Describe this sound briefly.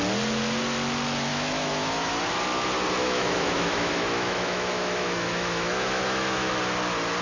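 Multi-engine super modified pulling tractor running at full throttle under load while pulling the sled.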